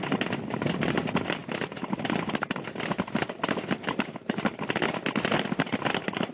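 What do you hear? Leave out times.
Mountain bike riding over a bumpy dirt trail, heard through a handlebar-mounted phone in a waterproof case: continual irregular rattling and knocking from the bike and mount over the bumps, with rumbling tyre noise.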